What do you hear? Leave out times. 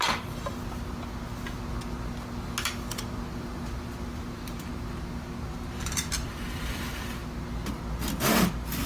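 Pneumatic finish nailer firing about a dozen times into brickmold trim: sharp single cracks at irregular intervals.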